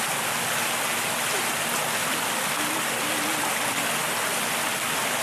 Notley Pl, East York, ON, Canada - Winter Riparian Soundscape
Winter recording from one of the many bridges spanning Taylor-Massey Creek. Apologies for the considerable wind noise further on; for some reason I totally forgot to put the foamie on the recorder!